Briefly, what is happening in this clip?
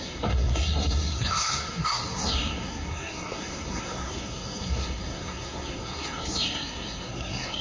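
Small birds chirping in short, high, falling calls, faint and scattered.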